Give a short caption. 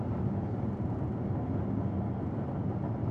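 Steady running noise of an electric passenger train at speed, heard inside the driver's cab, with a constant low hum under the rumble.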